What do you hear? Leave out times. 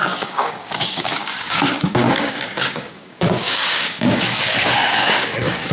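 Cardboard frozen-pizza boxes being handled, turned and set against a counter: several separate bouts of scraping and rustling with short quiet gaps between them.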